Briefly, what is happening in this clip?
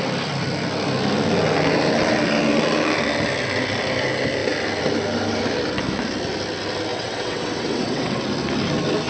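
Model tram power unit running along the track: an ex-Tenshodo twin-shafted motor with a flywheel driving both bogies through worm gears and a neoprene-tube flexible drive, giving a steady mechanical whirr with gear chatter that swells and eases a little as it goes.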